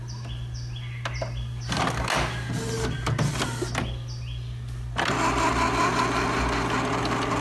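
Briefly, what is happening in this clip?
Canon PIXMA MP287 inkjet printer running its cleaning cycle to purge air from the continuous ink system's supply tubes. Its motors whir in two stretches.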